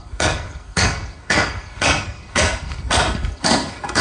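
Footsteps crunching on gritty ground, about two steps a second in an even walking rhythm.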